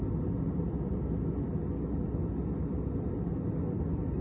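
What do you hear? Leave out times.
Steady cabin noise of a jet airliner in cruise, heard inside the cabin: a low, even rush of engine and airflow noise with a faint steady hum in it.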